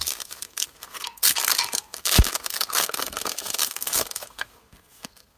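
Foil trading-card booster pack being torn open and crinkled by hand: a run of crackling and tearing with one sharp crack about halfway, dying away about a second before the end.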